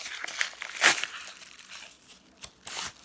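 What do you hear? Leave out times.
A padded mailing envelope and its paper-wrapped contents crinkling and rustling in irregular handling strokes as the wrapped DVD is worked out of the envelope.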